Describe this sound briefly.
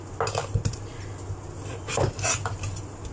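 Cleaver chopping a peeled hairy gourd (cikwa) on a wooden cutting board.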